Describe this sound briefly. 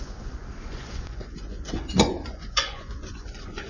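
Irregular metallic clinks and knocks of hand tools and steel parts as a lowbed trailer's fittings are taken apart, over a steady low rumble.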